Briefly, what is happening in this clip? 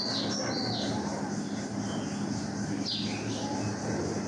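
Small birds chirping: short, high chirps, some sliding down in pitch, coming singly and in quick runs of several notes.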